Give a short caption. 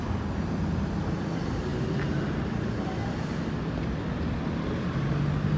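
Street traffic.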